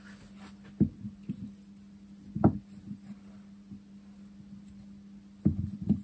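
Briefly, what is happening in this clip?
Small metal Humbrol enamel paint tins being set down on a cork-covered baseboard.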